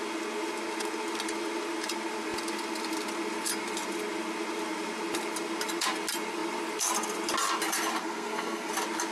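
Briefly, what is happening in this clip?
Thin sheet metal and an empty square tin can being handled on a steel work table.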